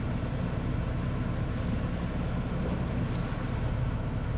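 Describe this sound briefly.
Semi truck's diesel engine running and road noise while driving, heard from inside the cab.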